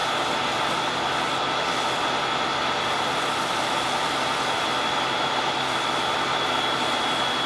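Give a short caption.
Fire engine's diesel engine running steadily, with a steady high-pitched whine on top.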